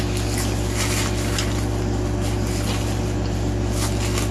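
Steady low electrical hum with a few faint tones above it. Faint scattered clicks and small rustles, with a soft rustle of a paper napkin wiping fingers.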